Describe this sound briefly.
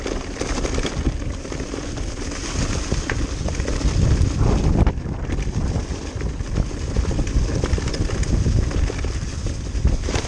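Cube Stereo Hybrid 160 full-suspension e-mountain bike ridden fast down a dirt trail: its tyres rumble over the ground, the bike rattles and knocks over the bumps, and wind buffets the microphone.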